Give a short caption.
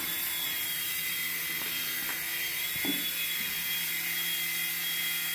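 HX708 RC toy helicopter's small electric rotor motors running in flight, a steady high whine whose pitch wavers slightly.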